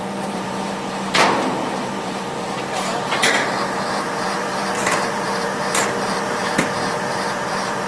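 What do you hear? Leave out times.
Mobile crane's engine running with a steady hum while it holds a boat in slings.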